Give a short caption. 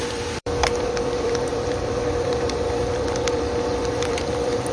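A steady machine hum holding one constant mid-pitched tone, under rustling handling noise and scattered light ticks.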